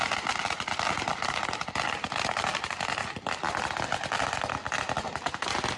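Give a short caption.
Firecrackers going off in a rapid, continuous run of sharp bangs.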